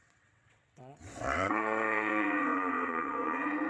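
A cow mooing: one long, loud call that starts about a second in and is held to the end, its pitch dipping briefly partway through.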